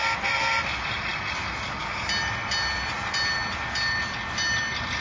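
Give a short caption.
Sound system of a model diesel locomotive.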